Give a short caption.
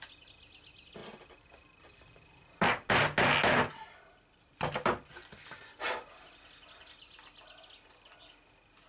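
Mallet blows on a snap-setting tool, setting a metal press stud into a leather pouch.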